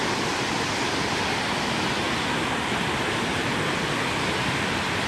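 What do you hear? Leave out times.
Water rushing over small waterfall cascades, a steady even rush that grows gradually louder as the cascades come closer.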